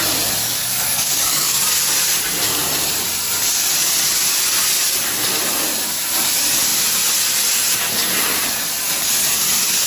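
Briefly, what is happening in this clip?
Carpet-cleaning extraction wand drawn across carpet in repeated strokes.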